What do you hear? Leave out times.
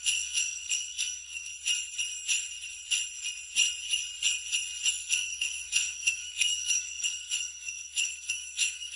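Sleigh bells shaken continuously in a quick, even rhythm, a bright jingling ring throughout.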